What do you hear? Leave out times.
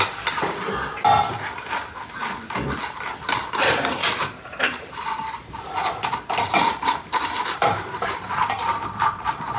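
Dishes, cans and a metal utensil clinking and scraping with many small irregular knocks, as wet cat food is handled and mixed.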